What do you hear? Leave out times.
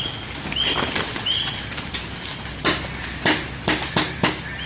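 Footsteps and sharp snapping of twigs and debris as a man walks along a felled tree trunk.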